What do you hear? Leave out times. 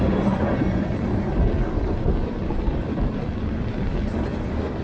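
Empty open hopper cars of a freight train rolling past: a steady rumble of steel wheels on rail, with a few sharper clanks.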